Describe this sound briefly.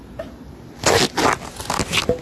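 Workshop handling noises.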